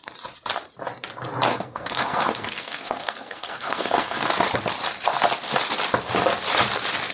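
Packaging crinkling and rustling as it is handled, with scattered clicks and knocks. It thickens into a steady crackle about two seconds in and stops shortly before the end, as a product box is pulled out of a shipping carton stuffed with fluffy packing filler.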